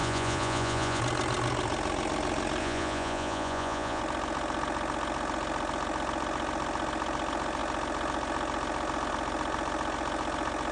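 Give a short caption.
Audi 2.5 TDI V6 diesel engine (AKN) idling steadily, about 900 rpm.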